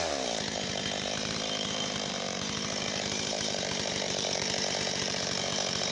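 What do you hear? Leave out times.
Gas chainsaw carving into wood.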